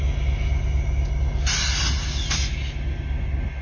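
EMD F40 diesel-electric locomotive's V16 two-stroke diesel running steadily while standing, a pulsing low drone. About two seconds in, a sharp hiss of released compressed air lasts about a second and cuts off abruptly.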